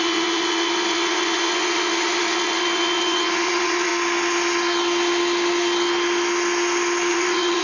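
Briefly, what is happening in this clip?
Countertop blender running with whipping cream in its jar, churning it toward butter: a loud, steady motor whine.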